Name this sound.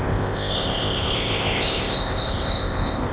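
bird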